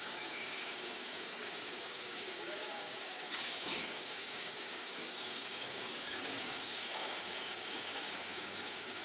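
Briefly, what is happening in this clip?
Bottled-water filling and carton-packing line running: a steady, loud, high hiss of machinery with a few clunks along the way.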